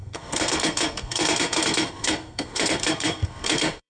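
A rapid run of sharp clicking strikes in irregular clusters, about twenty in all, that cuts off abruptly at the end.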